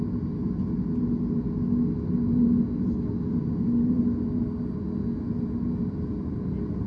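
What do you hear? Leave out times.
Steady low rumble of a Boeing 737 MAX 8 airliner on the ground, heard from inside the cabin, with a constant low hum running through it.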